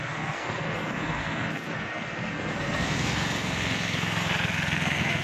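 John Deere tractor's diesel engine running with a steady low drone as it hauls two loaded trailers along the road, with traffic noise growing louder in the second half.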